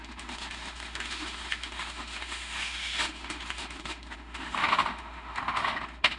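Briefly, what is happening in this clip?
A foil chip bag of Takis crinkling as it is handled, with the rolled tortilla chips pouring out and pattering onto a metal sheet pan.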